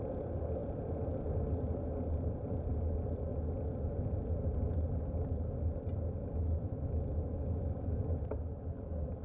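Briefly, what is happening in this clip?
Wind buffeting a bicycle-mounted action camera's microphone while riding, a steady low rumble with road noise underneath.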